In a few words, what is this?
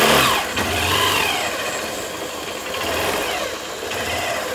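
motorcycle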